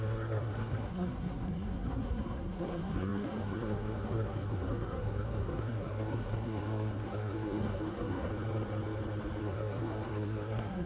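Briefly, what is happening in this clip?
Motorcycle engine running under load on a hill climb, with wind rushing over the bike-mounted microphone.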